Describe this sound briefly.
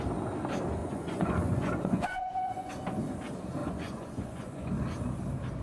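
Small 0-4-0 saddle-tank steam locomotive.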